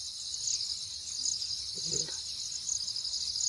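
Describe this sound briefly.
Dense insect chorus: a shrill, high-pitched drone that pulses rapidly and never breaks.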